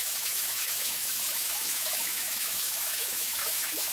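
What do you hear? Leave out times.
Steady rain: a dense hiss of many small drops hitting surfaces.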